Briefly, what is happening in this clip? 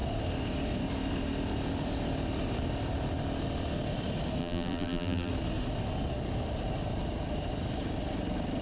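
Engine of a moving vehicle running continuously.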